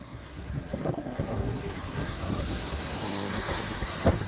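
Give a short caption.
Go-kart engine running at changing speed as the kart drifts in circles.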